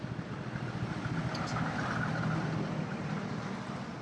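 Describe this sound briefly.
A motor vehicle driving past on the road.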